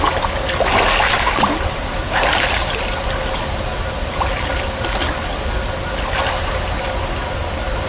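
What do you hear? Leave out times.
Water splashing from a person swimming across a river, kicking and paddling while held afloat by inflated bicycle inner tubes.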